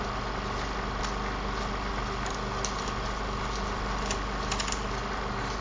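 Steady mechanical hum over a low drone, dotted with irregular clicks and ticks.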